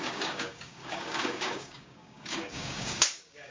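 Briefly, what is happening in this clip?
A small group of people laughing and cheering.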